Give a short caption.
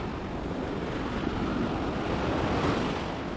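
Small waves breaking and washing up a sandy beach in a steady surf wash that swells and ebbs, with wind buffeting the microphone.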